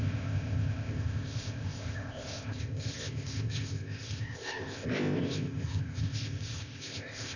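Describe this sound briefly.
Paintbrush strokes scratching across the rough surface of a clay planter, a quick irregular run of short brushing sounds over a steady low background hum.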